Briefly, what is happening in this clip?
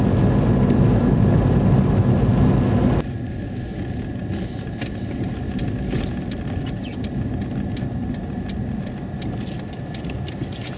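Car engine and tyres on a snow-covered road heard from inside the cabin, a steady low rumble.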